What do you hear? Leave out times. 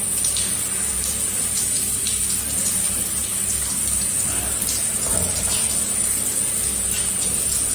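Shower water running and splashing steadily onto the shower floor, with a few faint drips and ticks.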